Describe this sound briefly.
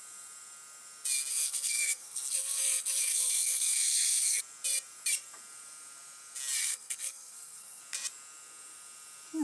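Electric nail drill (e-file) running with a steady whine, grinding against artificial nails in loud spells.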